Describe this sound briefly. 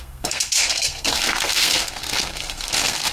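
Plastic courier mailer bags crinkling and rustling as they are handled and pulled open, with irregular sharp crackles.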